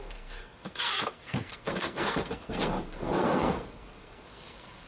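Wooden drawers sliding along metal ball-bearing drawer slides: a few short sliding strokes and clicks.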